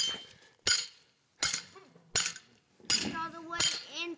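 Steady metal-on-metal blows, about one every three-quarters of a second, driving a dog's chain tie-out stake back into the ground after it was pulled out. Each strike clinks and rings briefly.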